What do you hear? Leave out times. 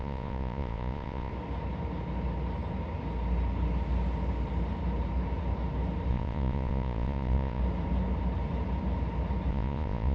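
Cabin noise of a Mercedes-Benz O500UA articulated city bus under way: a steady diesel engine and road rumble with a constant whine.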